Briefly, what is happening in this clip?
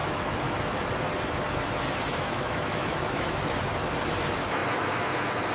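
Liquid pouring in a thick stream into a large stainless steel tank: a steady rushing splash.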